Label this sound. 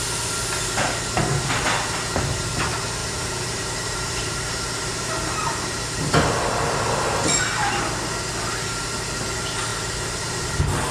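compressed air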